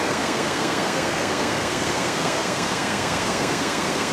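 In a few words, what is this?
stream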